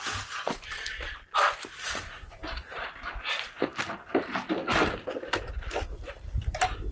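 A man's exaggerated grunts and panting in short, irregular bursts, with a low rumble underneath in the second half.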